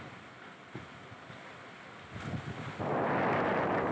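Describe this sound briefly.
Super Cyclone Amphan's wind gusting hard and buffeting the phone's microphone.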